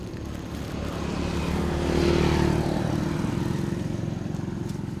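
A motor vehicle's engine passing by on the road, growing louder to a peak about two seconds in and then fading away.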